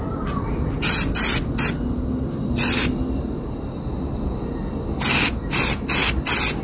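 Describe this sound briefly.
Aerosol spray paint can spraying in short bursts of hiss, about a dozen in all.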